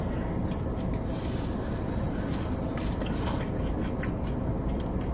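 A person chewing a mouthful of noodles, with a few faint clicks, over a steady low hum.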